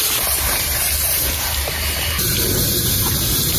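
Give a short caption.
Running water from a hose spraying and hissing.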